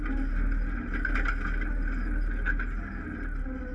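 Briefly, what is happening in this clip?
ATV engine running over a rough forest trail, the throttle rising and falling.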